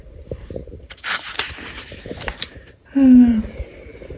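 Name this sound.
breath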